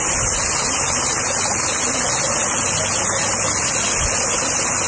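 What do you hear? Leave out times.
Garden pond waterfall: water spilling steadily over rocks into a backyard pond, a constant, even rush of falling water.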